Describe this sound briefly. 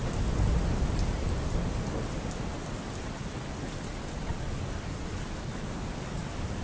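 Steady rain with rolling thunder.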